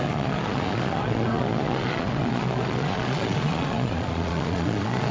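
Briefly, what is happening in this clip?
Several dirt-track modified race cars' V8 engines running together as the cars circle the dirt oval, a steady, slightly wavering engine drone.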